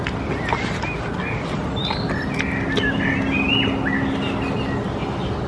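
Small birds chirping in quick, short, rising and falling calls, with a few crisp crunches as a goat bites into a pear held in a hand.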